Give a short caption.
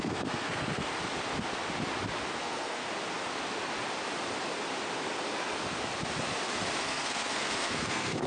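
Hurricane winds gusting hard through trees, a continuous roar of wind with rain, in repeated surges that buffet the microphone.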